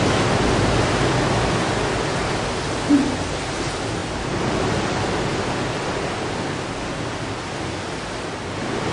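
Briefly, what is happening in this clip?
Steady rushing noise of wind and distant sea.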